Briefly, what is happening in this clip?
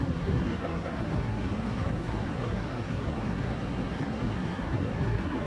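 Steady street traffic noise: an even rumble of road vehicles with no single car passing or horn standing out.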